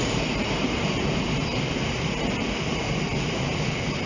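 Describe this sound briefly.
Freight wagons rolling past close by: a steady rumble and rattle of wheels on rail.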